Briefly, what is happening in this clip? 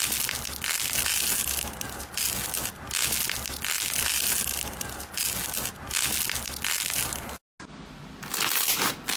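Hands squeezing slime and squishy stress balls.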